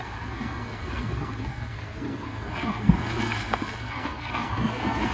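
Steady water noise from a spring pool, light splashing and lapping, with one low thump about two and a half seconds in.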